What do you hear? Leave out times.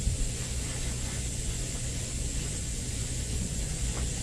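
Steady low hum with a thin high whine, like a machine or fan running, broken by a few sharp clicks.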